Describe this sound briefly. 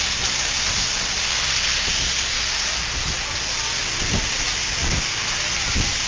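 Heavy rain and wind of a tornado storm: a loud, steady hiss.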